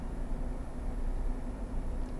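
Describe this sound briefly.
Butane torch lighter's jet flame hissing steadily, held to the foot of a cigar to light it.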